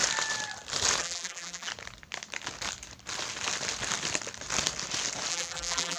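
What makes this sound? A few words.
plastic bag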